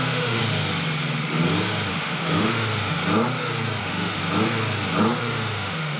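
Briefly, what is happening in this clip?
1999 Acura Integra four-cylinder engine, with an open cone air filter, idling and being revved.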